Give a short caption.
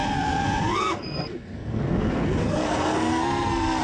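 Brushless motors and propellers of an FPV quadcopter heard from its onboard camera: a high whine with many overtones that rises and falls with the throttle.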